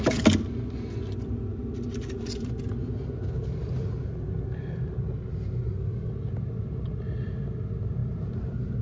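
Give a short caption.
Plastic trash bag rustling and crinkling as it is carried.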